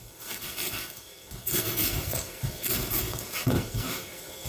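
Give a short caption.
Chef's knife cutting through an onion and striking a plastic cutting board.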